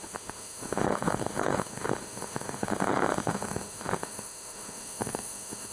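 Jeweller's ultrasonic cleaner running, its bath giving a faint steady hiss with irregular crackling swells, loudest about half a second in and again around two and a half seconds in.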